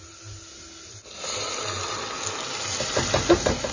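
Canned peas and their liquid poured from the can into a hot pot of sautéed potato and onion. About one and a half seconds in, a hissing sizzle starts as the liquid hits the pan, and a run of plops and splashes follows near the end as the peas tumble in.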